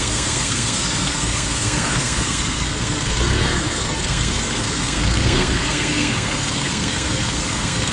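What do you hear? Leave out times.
Steady industrial machine noise with a constant hum, from the gas-fired tilting aluminum crucible furnace equipment as it pours and tilts back. A few knocks and clanks break through.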